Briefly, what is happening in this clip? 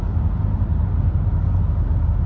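Steady low rumble of road and engine noise inside the cabin of a 2019 Renault Koleos 2.5 petrol with CVT, driving at an even speed.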